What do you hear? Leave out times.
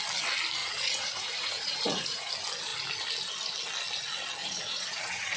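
Chicken masala with tomatoes sizzling in oil in a flat black pan.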